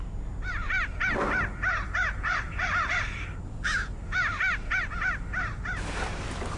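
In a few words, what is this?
crow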